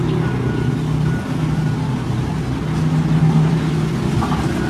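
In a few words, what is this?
engine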